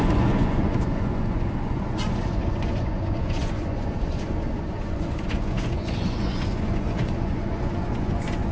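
Interior of a moving coach bus: a steady engine and road rumble, with a few sharp clicks and rattles over it.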